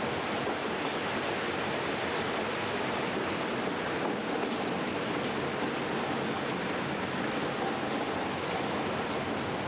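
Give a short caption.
Steady rushing noise of the rack railway train running along the track, blended with a rushing mountain stream and waterfall beside the line.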